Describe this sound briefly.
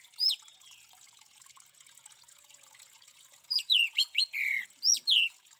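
Male orange-headed thrush (anis merah) singing.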